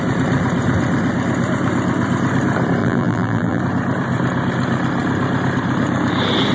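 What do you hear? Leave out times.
Piper PA-18-150 Super Cub's four-cylinder Lycoming O-320 engine and propeller running at low power while the tow plane taxis, its level rising and falling slightly.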